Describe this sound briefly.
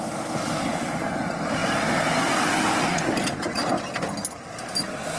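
Jeep Wrangler Rubicon driving on a dirt track.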